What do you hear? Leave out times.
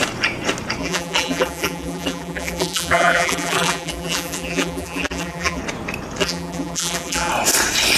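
Close-miked mouth sounds of a person chewing a mouthful of beef: many small wet clicks and smacks, with a few louder bursts of noise along the way.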